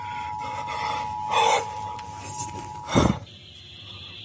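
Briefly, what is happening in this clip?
A small wooden retro FM radio plays a faint, steady two-note emergency alert tone while it is handled.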